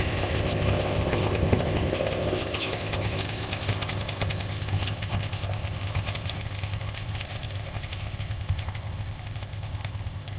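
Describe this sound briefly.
Mahindra Jivo 305 mini tractor's diesel engine running steadily while driving a Shaktiman rotavator that tills the soil.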